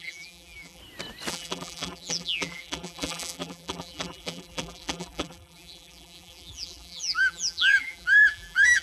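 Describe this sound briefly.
Juvenile martial eagle calling.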